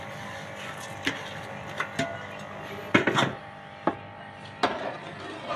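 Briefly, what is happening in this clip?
Soaked rice tipped from a plastic bowl into a large aluminium pot of simmering water, with scattered knocks and clinks against the pot.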